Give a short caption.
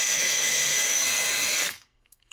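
Milwaukee M18 variable-speed angle grinder driving a pipe-polishing belt attachment, its sanding belt running around a round steel tube with a steady high whine.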